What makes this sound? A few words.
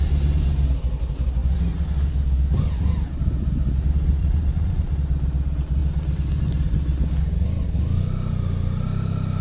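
motorcycle engine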